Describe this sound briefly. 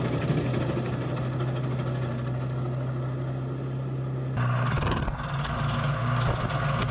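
Small petrol-engine wood chipper running under load, chipping green leafy branches as they are fed in. The engine note stays steady and shifts abruptly several times as the footage cuts between shots.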